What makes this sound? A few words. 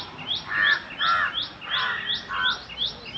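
bird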